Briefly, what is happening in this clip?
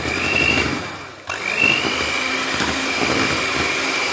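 Electric hand mixer running with its twin beaters in cake batter.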